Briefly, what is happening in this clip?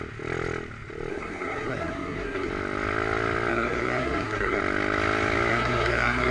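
Stomp pit bike's 125cc Lifan single-cylinder four-stroke engine, newly fitted and being run in, revving up and down under riding load, the pitch climbing and falling over and over with brief dips as the throttle is closed between pulls.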